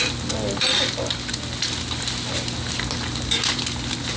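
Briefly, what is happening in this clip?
Food sizzling on a hot griddle.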